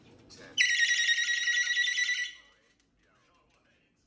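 Moluccan cockatoo giving one loud, long, high-pitched call that starts about a second in and holds steady for nearly two seconds before dying away.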